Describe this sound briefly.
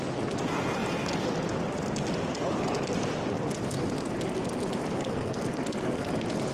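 Steady rain pattering.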